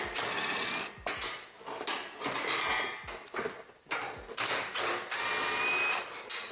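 Cordless power driver with a 10 mm socket running in about four spurts, backing out the bolts that hold a steel shipping cage to a motorbike's crate base.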